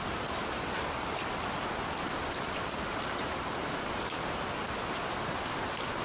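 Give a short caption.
Steady rain falling, an even hiss with scattered sharp ticks of individual drops landing.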